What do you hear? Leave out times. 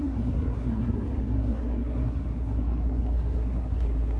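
Engine and road noise heard from inside a moving bus.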